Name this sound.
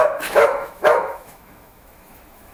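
dog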